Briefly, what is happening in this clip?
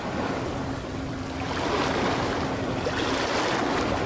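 Waves washing in.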